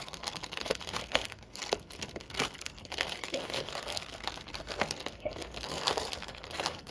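Shiny foil-like wrapping of a small toy package being handled and pulled open by hand: a continuous crinkling rustle of many small crackles.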